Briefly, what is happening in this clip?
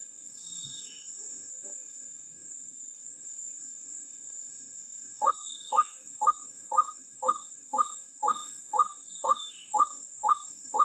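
White-breasted waterhen (ruak-ruak) calling.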